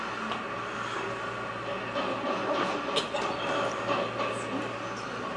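Steady low hum under a constant background noise, with a few faint clicks.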